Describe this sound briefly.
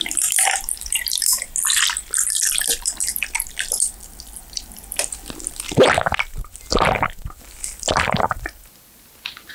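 Close-miked eating of bibim noodles: a run of wet slurps, bites and chews of the sauced cold noodles and crunchy toppings, each coming as a separate burst.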